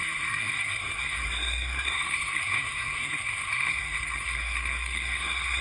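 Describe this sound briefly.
A motor vehicle's engine running while driving, its pitch rising and falling several times, over steady, loud road and wind noise.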